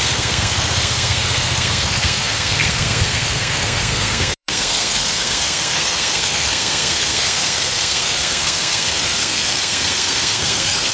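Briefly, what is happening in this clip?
Heavy rain pouring down steadily as an even hiss onto paving and standing water.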